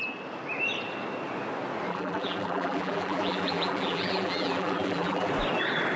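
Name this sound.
birds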